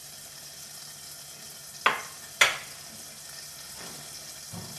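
Oil sizzling steadily in a pot after frying meatballs, with two sharp knocks a little over one and a half seconds in, about half a second apart.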